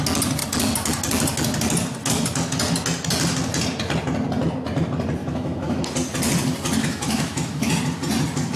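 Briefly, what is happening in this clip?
Harley-Davidson Softail's V-twin engine idling loud with an uneven, pulsing beat, through open pipes with the baffles removed and an aftermarket cam.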